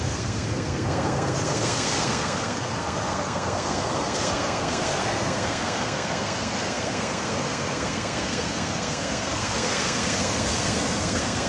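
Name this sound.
surf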